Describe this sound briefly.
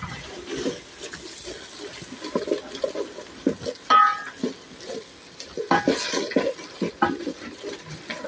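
A wooden spoon stirring and scraping food in an aluminium cooking pot.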